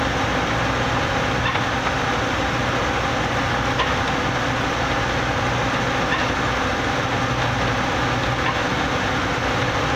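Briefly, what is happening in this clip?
A concrete mixer truck and a Putzmeister trailer concrete pump running together while concrete is pumped: a steady, even engine drone with a constant hum and a noisy wash of machinery, holding level with no breaks.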